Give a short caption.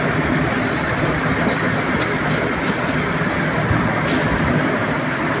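Thekua, wheat-flour dough cakes, deep-frying in hot oil in a kadhai: a steady sizzle of bubbling oil.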